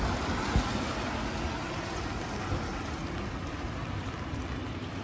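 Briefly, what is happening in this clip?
Steady rushing noise of a wet city street.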